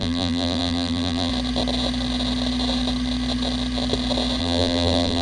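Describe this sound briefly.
A Hitachi Ultrastar 15K300 SAS hard drive spinning at 15,000 RPM with a steady high whine and hiss, its heads seeking busily in dense, irregular ticking and chattering as the operating system loads. The drive is in good health.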